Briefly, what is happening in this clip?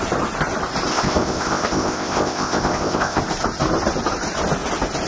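Hail and rain pelting down hard, a dense steady clatter of hailstones striking hard surfaces.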